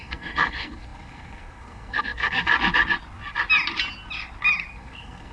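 Handsaw laid flat on a bench, flush-cutting the head off an oak dowel peg in short rasping strokes: one stroke just under half a second in, a quick run of strokes about one and a half seconds in, then two shorter bursts.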